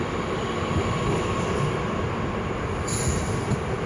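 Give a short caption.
Bombardier Talent 2 electric multiple unit (class 442) pulling slowly into a terminus platform and stopping, a steady running rumble of motors and wheels.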